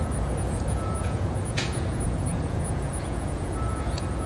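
Boeing 767-300F freighter passing overhead on approach: a faint, steady low rumble from its jet engines. A single sharp click about two seconds in.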